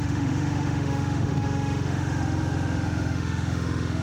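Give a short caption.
An engine idling steadily close by, a continuous low drone with a fast, even pulse that does not change.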